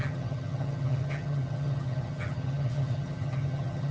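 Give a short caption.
Steady, loud low hum that holds unchanged throughout, with a few faint clicks now and then.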